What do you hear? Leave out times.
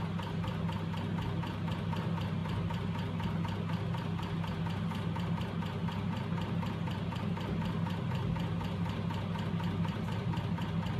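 Homemade magnet-driven crankshaft mechanism powered by small DC electric motors, running steadily.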